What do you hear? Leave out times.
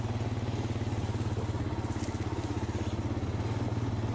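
Four-wheeler ATV engine running steadily as the machine rides along a dirt trail, heard from on board.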